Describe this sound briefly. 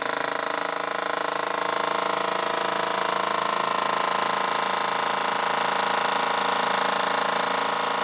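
Electric vacuum pump for the brake booster running after the key is switched on, a steady motor-and-pump drone drawing vacuum.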